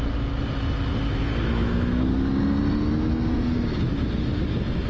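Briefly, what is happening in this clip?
BMW R 1250 GS boxer-twin engine running under way, over a steady rush of wind and road noise.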